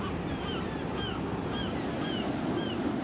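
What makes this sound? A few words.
ambient noise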